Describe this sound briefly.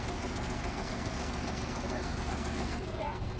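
Tractor-driven sorghum thresher running steadily under load, a loud constant low hum of the engine and threshing drum while grain is delivered. People's voices call out now and then over the machine.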